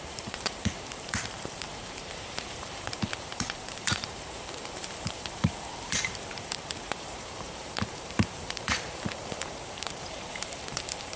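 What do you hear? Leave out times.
Sharp wooden cracks and snaps at irregular intervals, sometimes several in quick succession, over a faint steady hiss.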